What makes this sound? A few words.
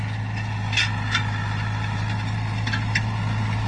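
tractor engine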